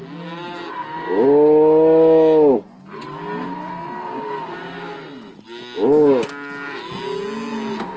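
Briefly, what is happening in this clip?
Several calves mooing and bawling in overlapping calls.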